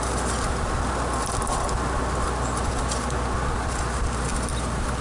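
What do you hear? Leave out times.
Young house finches shuffling in a wooden nest box: scattered light scratches and ticks of their feet on the box floor, over a steady low hum.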